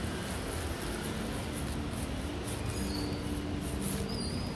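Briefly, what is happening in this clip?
Steady street traffic noise: a low rumble of passing motor vehicles and their engines.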